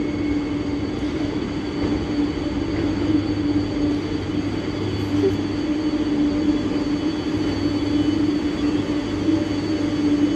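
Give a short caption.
A train at a station platform humming steadily and low.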